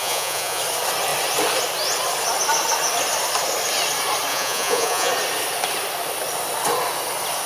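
Steady outdoor forest background noise with faint, thin high calls, and a short run of rapidly repeated high chirps near the end.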